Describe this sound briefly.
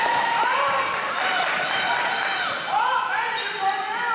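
A girls' basketball game on a hardwood court: the ball bouncing and players' voices calling out, echoing in a large gymnasium.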